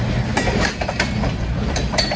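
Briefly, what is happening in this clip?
Freight train cars rolling past close by: a steady rumble of steel wheels on the rails, with many clicks and clanks as the wheels cross the rail joints.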